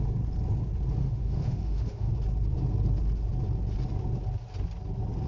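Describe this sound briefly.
Steady low rumble of a car driving on a paved road, engine and tyre noise heard from inside the cabin.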